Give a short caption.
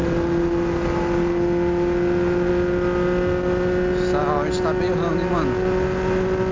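Honda Hornet 600's inline-four engine running at a steady cruise on the road, its pitch holding nearly even with only a slight rise and fall, over a steady rush of wind.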